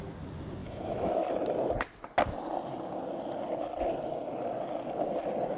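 Skateboard wheels rolling on asphalt, a steady rumbling hiss. A little over one and a half seconds in, the rolling cuts out for a moment and is followed by a sharp clack as the board comes back down, then rolling resumes. A second pop and drop-out come at the very end.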